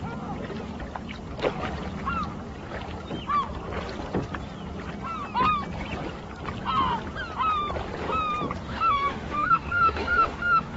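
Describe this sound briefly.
Birds calling.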